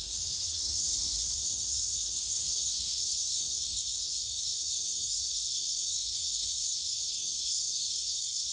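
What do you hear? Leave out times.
Male cicadas singing.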